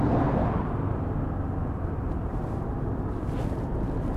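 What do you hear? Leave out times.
Motorcycle engine and road noise while riding through city traffic.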